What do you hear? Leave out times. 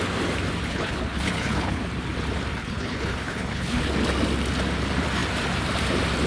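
Water lapping and wind buffeting the microphone over a low steady hum from a passing naval escort ship's engines.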